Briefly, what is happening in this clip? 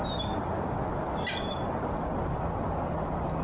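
Steady wind noise on the microphone.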